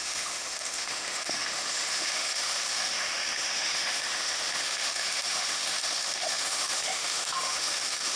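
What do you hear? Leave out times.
Oil sizzling and frying in an aluminium kadai, stirred with a metal slotted ladle that gives scattered clicks against the pan.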